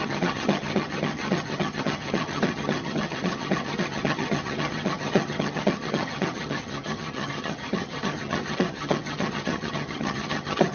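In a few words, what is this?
potato grater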